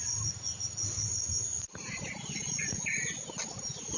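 Steady high-pitched insect trill with a pulsing chirp just beneath it, as from crickets, and a couple of faint clicks in the second half.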